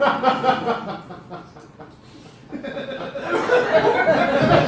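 Audience laughing: a short burst at the start, a brief lull, then laughter swelling and growing louder from a little past halfway.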